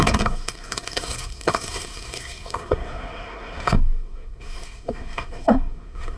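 A cardboard trading-card hobby box being opened and unpacked by hand: crinkling and tearing of its wrapping and cardboard for the first few seconds, then a few sharp knocks as the box, inner tray and card holders are set down, the loudest near the end.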